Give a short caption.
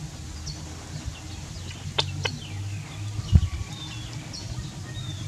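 Birds chirping and whistling with many short, high calls, some falling in pitch.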